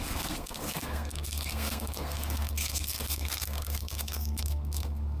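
Wrapper of a Kvikk Lunsj chocolate bar being torn open and peeled back by hand: irregular crinkling and tearing crackles, over a steady low hum.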